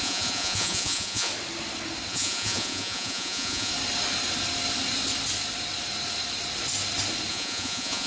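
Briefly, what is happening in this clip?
Automatic dropper-bottle filling and capping machine running.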